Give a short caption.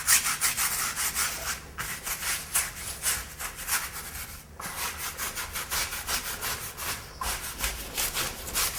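Fast, scratchy scribbling strokes of a hand-held drawing stick rubbed back and forth across a canvas, hatching dark lines into the paint.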